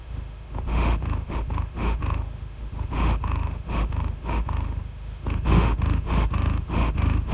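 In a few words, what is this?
cat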